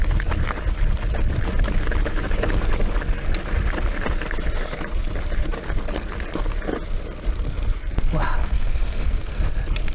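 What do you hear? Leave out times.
Mountain bike riding down a rocky alpine trail: wind rumbling on the handlebar camera's microphone, with the tyres rolling over stones and short knocks and rattles from the bike at each bump.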